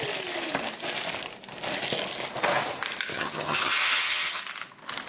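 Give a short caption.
Dry cereal being poured from the box's crinkling plastic liner bag into plastic bowls, the pieces rattling into the bowl.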